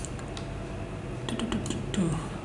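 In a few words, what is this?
keyboard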